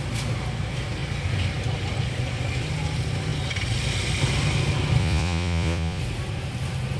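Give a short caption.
A steady low mechanical rumble, like an engine running, under the stall, with a few scattered clinks of steel bowls and utensils being handled.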